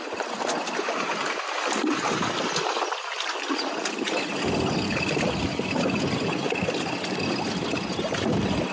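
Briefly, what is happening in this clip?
Small waves lapping and gurgling against the hull of a moored rigid inflatable boat, with a few sharp ticks and knocks; its outboard is not running.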